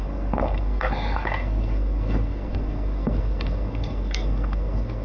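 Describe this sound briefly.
Eating sounds at a table: a handful of light clicks and knocks from chopsticks and a plastic cup against a ceramic bowl and tabletop, over a steady low hum.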